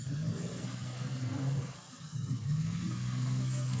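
Truck engine accelerating, heard from the cab: the engine note rises in pitch, drops about two seconds in as from a gear change, then climbs again and holds steady.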